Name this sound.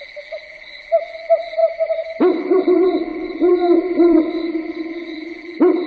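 owl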